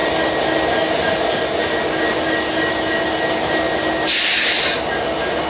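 BNSF diesel-electric locomotive idling with a steady engine drone and hum. There are two short bursts of air hissing, one about four seconds in and another at the very end.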